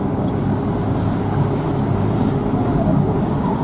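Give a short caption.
Steady low rumble of a harbour tug's engines pushing against a cruise ship's bow to berth it.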